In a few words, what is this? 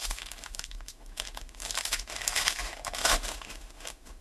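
card pack wrapper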